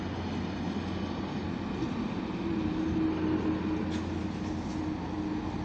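Freight train of tank wagons running away down the line, a steady rail rumble. A steady hum joins about halfway through.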